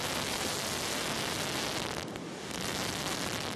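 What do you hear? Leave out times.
A continuous barrage of mascletà firecrackers, so loud that the camera's audio overloads into a dense, hissing roar of noise.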